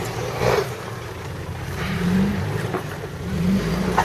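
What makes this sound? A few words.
SUV engine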